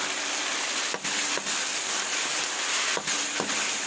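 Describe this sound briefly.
Chopped onion and tomato sautéing in oil in a wok.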